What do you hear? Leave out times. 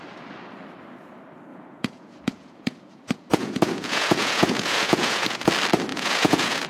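A 100-shot, 1.5-inch consumer fireworks cake (РС9530 "КПСС") firing: quick runs of sharp launch reports, with the stars bursting into long stretches of dense crackling.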